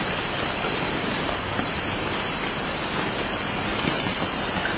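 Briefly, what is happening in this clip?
Insect trilling.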